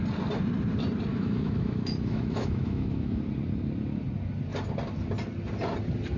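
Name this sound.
engine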